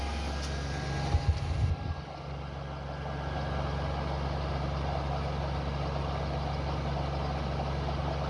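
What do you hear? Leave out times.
12V camper air conditioner running steadily with its compressor at speed setting 4, a constant hum of fan and compressor under a load of about 51 amps.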